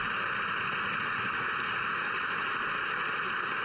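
Applause filling a large parliamentary chamber: a steady, even wash of clapping.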